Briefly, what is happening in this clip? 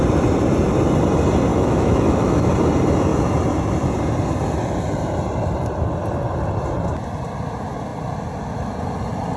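Propane deep-fryer burner running at full blast under a charcoal chimney starter, a loud steady rush of burning gas.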